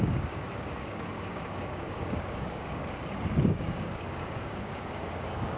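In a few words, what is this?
wind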